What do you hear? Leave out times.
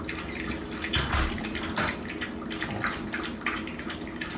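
French bulldog lapping water from a bowl: a steady, fast run of wet laps and slurps.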